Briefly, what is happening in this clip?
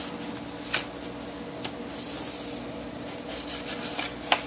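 Pages of a sketchbook being handled and turned over by hand: paper rustling and sliding, with several sharp crinkles and taps, over a steady low hum.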